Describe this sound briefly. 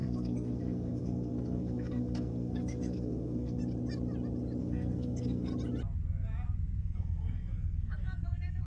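Narrowboat engine idling steadily.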